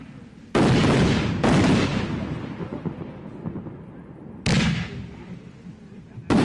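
Professional aerial firework shells bursting: a string of loud bangs, each trailing off in a long echoing rumble. One comes at the start, two more about a second apart, another about four and a half seconds in, and a quick cluster of three near the end.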